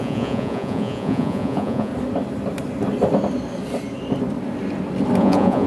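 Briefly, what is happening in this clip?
KTX train running, heard from inside the passenger cabin: a steady rumble of wheels on rail and air.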